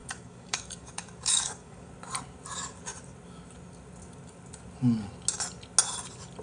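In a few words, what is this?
spoon and bowl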